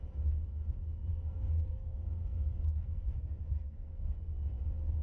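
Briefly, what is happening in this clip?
Airbus A330 on its takeoff roll heard from inside the cockpit.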